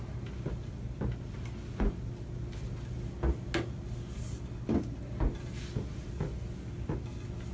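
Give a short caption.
About eight short, light knocks and taps at uneven intervals.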